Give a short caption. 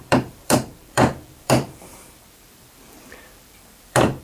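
Brass-headed hammer tapping on a wooden block laid over a steel cufflink held in a machine vise, pressing the cufflink body onto its head.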